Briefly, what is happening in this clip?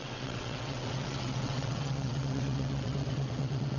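American V8 muscle-car engines idling and moving at low speed.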